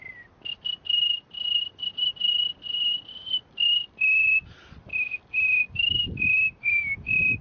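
A man whistling a cricket imitation: a run of short, high chirping whistles, two to three a second, the pitch dipping slightly about halfway through.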